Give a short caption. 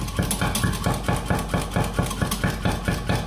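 Metal whisk beating a thin, oily liquid in a small stainless steel pot, a fast, steady clinking against the metal.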